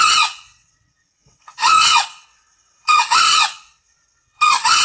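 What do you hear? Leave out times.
Male green junglefowl crowing loudly.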